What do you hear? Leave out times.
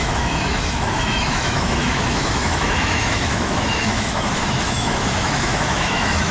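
BNSF freight train rolling past, a steady rumble of cars and wheels on the rails.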